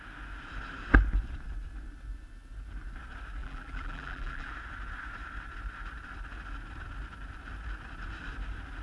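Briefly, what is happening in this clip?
Wind rushing and buffeting over a helmet-mounted camera's microphone in paraglider flight, with a steady high whine underneath.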